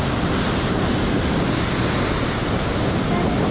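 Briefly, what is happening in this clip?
Wind buffeting the microphone over the steady wash of surf breaking on a beach.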